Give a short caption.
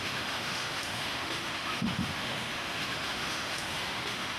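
Water trickling and lapping against a wooden canoe gliding along a river.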